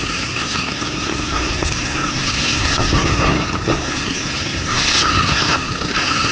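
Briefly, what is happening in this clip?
River water trickling and lapping against the side of a small boat in the rain, with many small ticks.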